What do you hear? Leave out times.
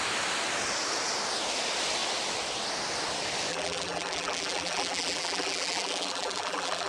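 Sea surf breaking and washing up a sandy beach: a steady, loud rush of waves from a rough sea after a storm.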